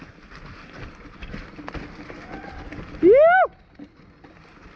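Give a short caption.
Mountain bike rolling down a rough dirt trail: a continuous rush of tyre and ride noise with frequent knocks and rattles over the bumps.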